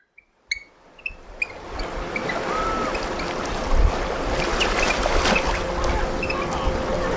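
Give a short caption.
A few short high chirps.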